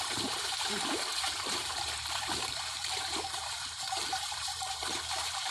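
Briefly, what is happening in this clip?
Water and mud splashing and sloshing as a pair of bullocks pull a plough through a flooded paddy field.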